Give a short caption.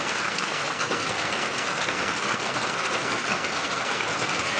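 Heavy hail and rain pelting down on wet pavement.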